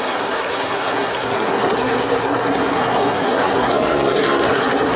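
Rolls-Royce Trent 1000 turbofans of a Boeing 787-9 during its landing rollout, a steady rushing jet noise with a faint hum that grows louder from about one and a half seconds in.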